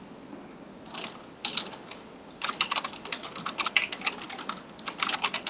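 Computer keyboard typing: a few separate keystrokes about half a second in, then a quick run of keystrokes for about three seconds that stops shortly before the end.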